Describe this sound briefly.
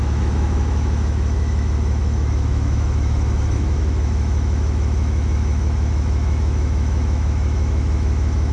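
Tractor engine running at a steady speed, driving a New Holland 853 round baler through the PTO so its apron chain runs after an apron tube replacement, with a couple of short clicks along the way.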